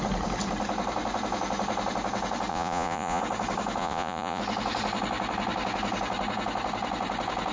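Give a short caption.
Whole-body vibration plate exercise machine running, with a steady rapid buzzing rattle while a macaque sits on its platform.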